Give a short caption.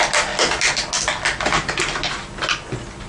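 Small plastic toy pieces and their plastic packaging being handled.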